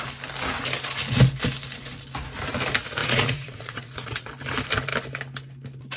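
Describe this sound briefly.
Kitchen knife chopping on a cutting board.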